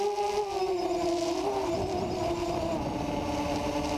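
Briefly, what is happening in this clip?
FPV quadcopter's electric motors and propellers whining in flight, heard from the camera on the craft.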